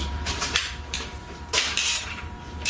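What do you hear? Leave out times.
Metal clinking and clanking from an engine hoist, its chains and the hanging Jaguar V12 engine and gearbox as they are maneuvered by hand.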